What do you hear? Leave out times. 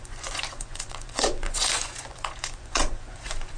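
Hands stretching, folding and poking a lump of thick green slime, heard as about six short, irregular bursts of sticky handling noise.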